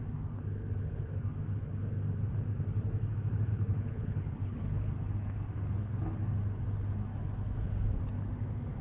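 Outdoor street ambience dominated by a steady low engine drone, like a vehicle or machine running, with a faint hiss of background noise.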